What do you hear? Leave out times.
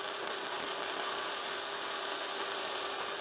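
Gasless flux-cored MIG welding arc from an Easymix 201 welder laying a continuous bead: a steady crackling hiss with a faint steady hum underneath.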